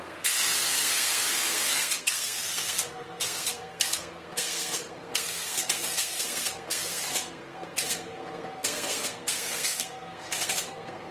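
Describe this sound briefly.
Gravity-feed compressed-air spray gun hissing as it sprays epoxy primer.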